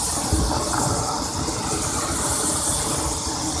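Steady outdoor background hiss with a low rumble, and a soft low bump about half a second in.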